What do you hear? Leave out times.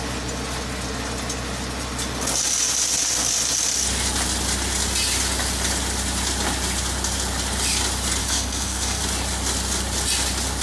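Belt conveyors running under a load of soil and rubble, the loose material rattling and pouring, over the steady hum of an engine running.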